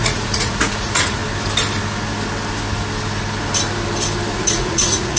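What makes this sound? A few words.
utensils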